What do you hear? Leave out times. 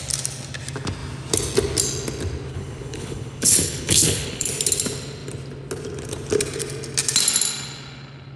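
A ratchet wrench clicking in short spells, with sharp metallic clinks of tools and bolts, as the bolts on a light aircraft's tailwheel hub are loosened.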